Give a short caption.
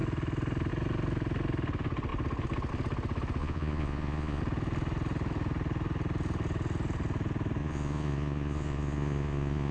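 Dirt bike engine running continuously while riding, the revs shifting up and down a little.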